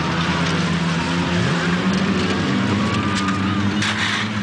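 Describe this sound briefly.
Several compact car engines running hard in a dirt-track race, their pitch rising and falling over and over as the cars accelerate and slow through the turns.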